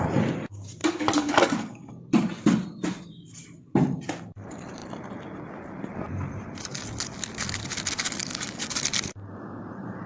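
A foil instant-coffee sachet crinkling and tearing in four short bursts over the first few seconds. Then comes a steady hiss that grows brighter and stops abruptly about a second before the end.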